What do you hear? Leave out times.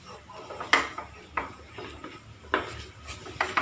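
White plastic spoon stirring grated soap in boiling water in a stainless steel bowl, scraping and knocking irregularly against the bowl.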